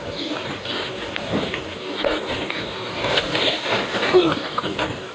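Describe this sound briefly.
Large sheets of manila paper rustling and crinkling as they are handled and pulled down.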